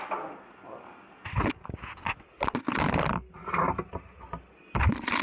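Handling noise from the recording device being moved: knocks and thuds with rustling, in three loud bursts about one and a half seconds in, about three seconds in, and near the end.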